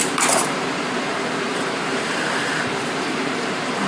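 Metal scissors set down on a hard stone countertop: a few quick clatters about half a second long.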